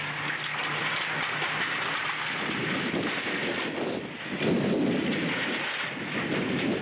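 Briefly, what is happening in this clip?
Komatsu PC390 demolition excavator's grapple tearing into a brick wall: masonry cracking and debris clattering down in a continuous rattle that swells and eases in waves.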